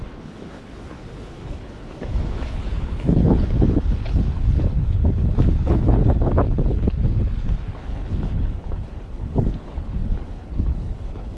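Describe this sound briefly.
Street sound.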